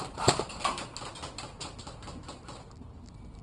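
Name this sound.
airsoft gun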